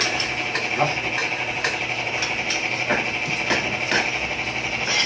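About half a dozen light, sharp clicks and knocks, scattered irregularly, over a steady high hiss.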